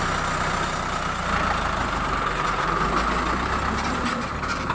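Light dump truck's diesel engine running steadily as the truck rolls slowly past, its low note dropping away about four seconds in.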